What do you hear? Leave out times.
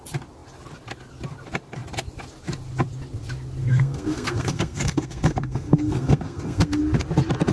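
Plastic top housing and wiring of a washing machine being handled and fitted, with many irregular knocks, clicks and scrapes over a steady low hum.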